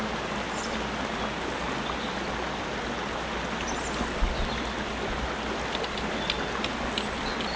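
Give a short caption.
River water running steadily.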